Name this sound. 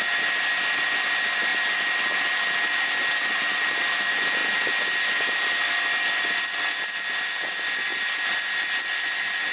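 wood lathe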